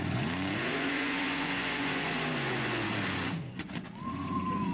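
Open-class mud-racing buggy's engine revving hard: its pitch climbs steeply, holds high for about two seconds, then falls away. The sound breaks off with a couple of sharp clicks, then the engine runs again with a high steady whine over it.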